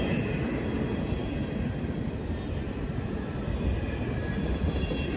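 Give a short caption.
CN intermodal freight train rolling slowly past: a steady rumble of wheels on rail, with high-pitched wheel squeal coming and going over it.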